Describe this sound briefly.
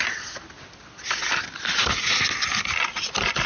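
Paper booklet rustling in irregular bursts as it is handled and flipped, with scattered small clicks from a plastic DVD case.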